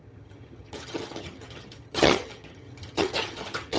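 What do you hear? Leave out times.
White plastic wrapping torn and pulled off a rolled, vacuum-packed mattress.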